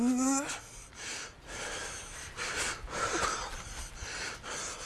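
A man's voice held on one tone that wobbles rapidly as his whole body shakes, breaking off under a second in, then hard, noisy breaths in quick pulses. This is breathing from the exertion of vigorous whole-body shaking.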